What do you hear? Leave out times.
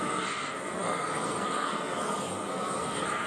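Boeing 747-400 freighter's four turbofan engines running loud and steady as the jet rolls along the runway, a constant high fan whine riding over the jet rush.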